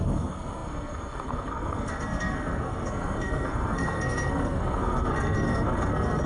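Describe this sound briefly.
Wind rushing over a helmet-mounted microphone, mixed with the rumble and crunch of bicycle tyres rolling over a loose dirt trail on a fast downhill.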